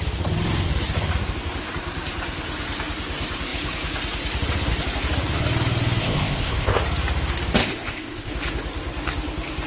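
Low, steady rumble of a motor vehicle engine running nearby, with one sharp click about seven and a half seconds in.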